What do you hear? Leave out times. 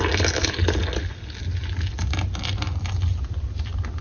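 A small electric kitchen appliance motor starts with a click, spins up briefly in pitch.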